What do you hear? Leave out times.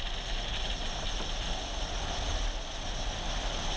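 Steady rush of wind on the microphone and tyre roar from a car driving downhill at speed, an unbroken deep rumble under a hiss.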